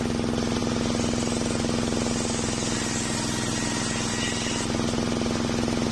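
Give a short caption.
Homemade circular saw bench running steadily with a constant hum, its blade ripping old waru wood into boards.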